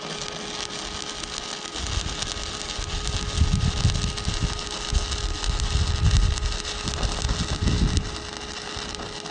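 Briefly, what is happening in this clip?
Stick (shielded metal arc) welding on steel plate.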